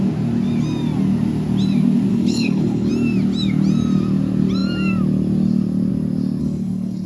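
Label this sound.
kitten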